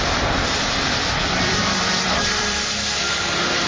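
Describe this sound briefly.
Radio-controlled L-39 Albatros model jet taking off and climbing away.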